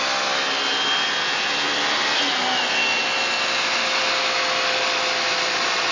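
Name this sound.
motorcycle engine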